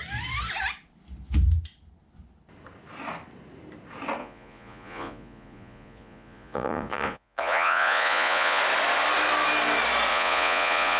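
A few knocks and faint pencil scratches on a pine board, then a miter saw motor starts about two-thirds of the way in, its whine rising quickly and settling into a steady run as the blade cuts through the pine board.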